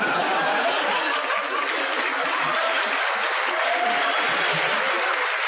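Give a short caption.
Audience laughing and applauding after a joke's punchline, a steady wash of clapping and laughter.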